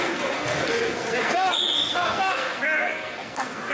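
Background chatter of several people's voices echoing in a large gym, overlaid with short high squeaks and a brief high tone about two seconds in.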